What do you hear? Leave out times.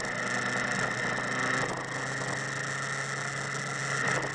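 A motorcycle engine accelerating.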